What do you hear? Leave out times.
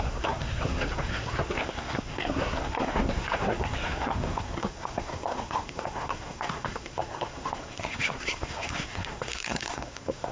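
Hoofbeats of Tennessee Walking Horses on a dirt trail.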